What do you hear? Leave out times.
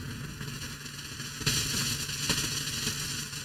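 Background line noise.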